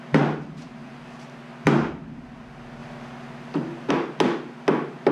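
Hammer tapping on the pine boards of a wooden 10-frame deep beehive box, knocking a part into place during assembly. Three spaced taps come first, then a quicker run of about six taps near the end.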